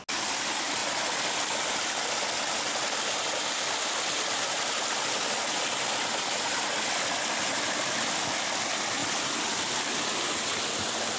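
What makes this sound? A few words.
stream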